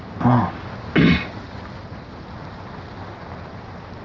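A man clears his throat twice: a short low voiced one about half a second in, then a sharper, harsher one just after a second.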